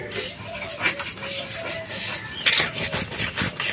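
Sharp clicks, knocks and a louder scraping rasp from cutting and handling food on a boti blade, strongest about three seconds in. Under it runs a faint wavering call.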